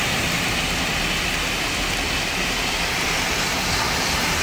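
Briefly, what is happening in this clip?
Steady rushing noise of a car on the move in a rainstorm, with wind, rain and tyre noise blended together.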